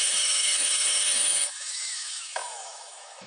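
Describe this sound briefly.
Angle grinder with a diamond-tipped disc grinding the steel mounting lugs off a Mazda RX8 seat runner.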